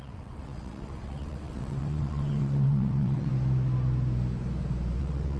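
Motor vehicle engine hum on the nearby road, a steady low drone that swells about one and a half seconds in and stays loud.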